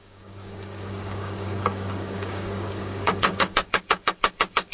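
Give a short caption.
Claw hammer tapping small nails through a brass hinge into the binder's wooden edge.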